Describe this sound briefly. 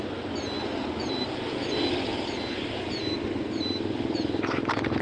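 Motorcycle engine running under way.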